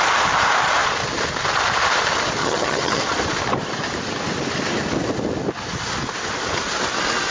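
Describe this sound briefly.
Wind rushing over the microphone while edges scrape on packed snow during a descent of a groomed ski run.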